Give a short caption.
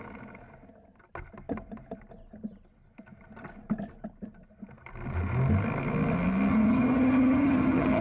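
Electric go-kart running on a car alternator used as its motor, with a chain drive: a whine that rises and falls in pitch with speed.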